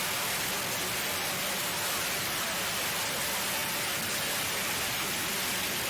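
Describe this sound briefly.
Loud, steady hiss of noise, like static, spread evenly from low to high pitches with no change.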